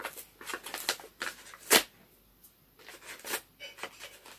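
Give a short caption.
Paper gift wrapping on a book being handled and unwrapped: crisp crinkling and rustling.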